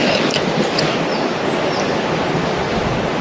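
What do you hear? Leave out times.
Steady river ambience: an even hiss of flowing water.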